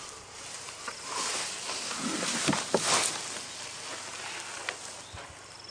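Dry hay rustling as a man pushes up out of a hay-loaded cart, swelling for a couple of seconds with a few sharp knocks about three seconds in. A faint high trill follows near the end.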